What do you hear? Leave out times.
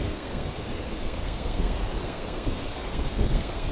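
Steady rush of water from an approximately 120 m waterfall crashing onto rocks, mixed with a fast, swollen river.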